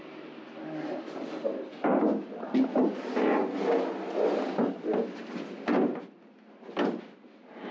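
Irregular knocks, bumps and scuffs of a person kneeling, shifting and stepping about in a fiberglass shower pan inside a boat hull, with a spirit level set down on the pan.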